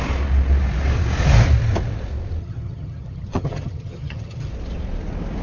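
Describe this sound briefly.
Work noise from fitting window glass into a 1961 Scania 75 truck cab.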